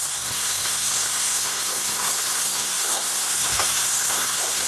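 Venison burger patty sizzling steadily in hot grease in a frying pan covered with aluminium foil.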